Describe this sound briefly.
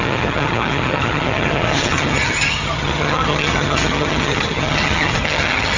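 Demolition of sheet-metal kiosks.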